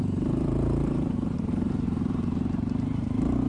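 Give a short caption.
Honda CT125 Hunter Cub's single-cylinder engine running under way along a dirt trail, its note rising and falling with the throttle.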